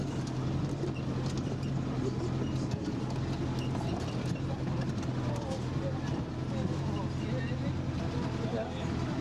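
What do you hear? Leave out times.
The engine of a 4x4 off-road vehicle, heard from inside the cabin, running steadily as it drives slowly along a rough dirt track.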